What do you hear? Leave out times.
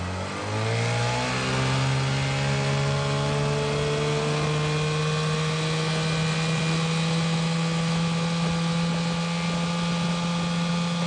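1988 Gamefisher 9.9 hp two-stroke outboard motor throttled up from idle.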